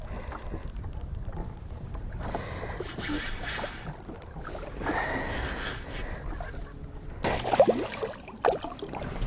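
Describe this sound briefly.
Water lapping against a fishing boat's hull while a Pflueger President spinning reel is cranked to bring in a small lake trout, with scattered clicks from the reel and line.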